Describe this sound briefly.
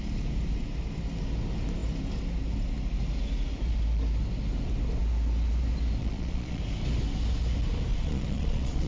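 Steady low engine and road rumble heard from inside a moving angkot minibus.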